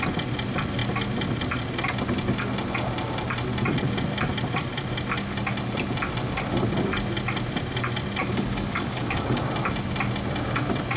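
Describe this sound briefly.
Amiga floppy drive with a disk inside, running a continuous head calibration read: faint, regular ticking over a low steady hum while the head alignment is adjusted by turning the stepper motor by hand.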